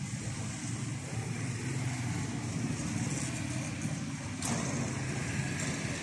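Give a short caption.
Steady low engine rumble and traffic noise from motor vehicles running nearby.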